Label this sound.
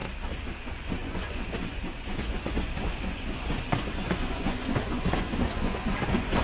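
passenger train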